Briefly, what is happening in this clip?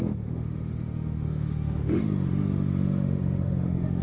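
Honda CG Titan's single-cylinder four-stroke engine running under way, its revs rising and dropping back a few times as the bike pulls away and changes pace. The engine is freshly rebuilt and still being run in, and the rider says it is running rich.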